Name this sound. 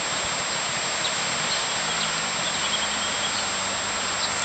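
motorbike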